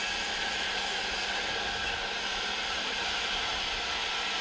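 Rhaetian Railway G 4/5 steam locomotive no. 107 rolling slowly tender-first, with a steady hiss of escaping steam.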